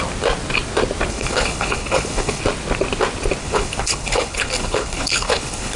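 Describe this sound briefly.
Close-up chewing of crunchy cucumber bibimbap: fast, crisp crunches of raw cucumber being bitten and chewed, mixed with wet mouth sounds.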